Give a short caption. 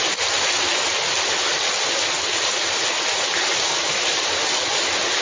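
Heavy rain falling steadily onto a wet, running asphalt street and tiled roofs, drops splashing on the water-covered road.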